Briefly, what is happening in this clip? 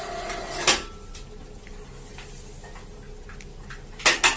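Ceiling track hoist being handled by hand: a few sharp clicks and knocks from its hanger bar and coiled handset cord.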